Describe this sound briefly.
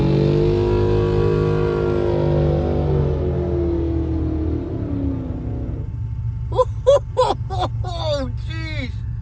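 A string of burnouts cut one after another: car engines revving hard and holding high while the rear tyres spin on the pavement. First a green Dodge Challenger towing a small trailer, later a rusty old Ford pickup. Each clip cuts off abruptly.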